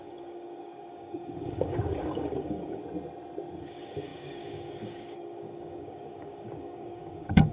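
Underwater recording from a scuba dive under a steady hum: a gurgle of regulator exhaust bubbles, then a hiss of a breath drawn through the regulator. Near the end come a few sharp knocks, as a great hammerhead shark bumps against the camera.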